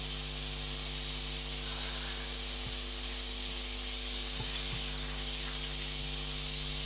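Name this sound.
hiss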